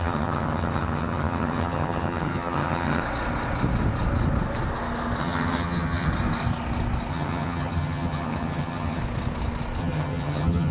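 Wind buffeting the microphone in irregular gusts, over a steady low hum that fades out about five seconds in.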